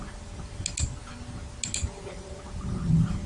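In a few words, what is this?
computer mouse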